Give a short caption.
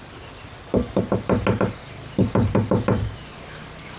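Wood being struck during woodworking.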